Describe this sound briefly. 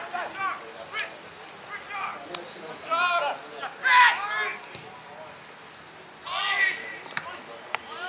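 Raised voices calling and shouting out in short bursts across an open football ground, with a few short sharp knocks in between.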